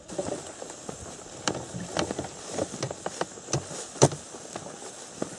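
Footsteps swishing and crunching through tall grass: irregular rustles and crackles, with one sharper knock about four seconds in.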